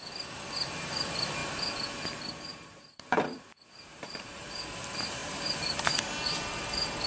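A cricket chirping steadily in the background, short high chirps evenly repeated, with a brief louder knock about three seconds in.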